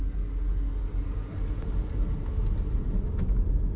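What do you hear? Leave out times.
Car driving on a dirt road: a steady low rumble of engine and tyres, with scattered knocks and rattles from the uneven surface.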